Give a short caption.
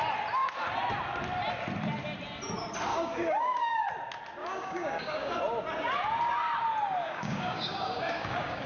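A basketball being dribbled on a hardwood gym court, with the voices of players and spectators talking and calling out all through.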